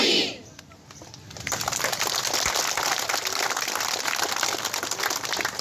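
A crowd's shouted chant ending about half a second in, then after a short lull the crowd breaks into applause, clapping continuously through the rest.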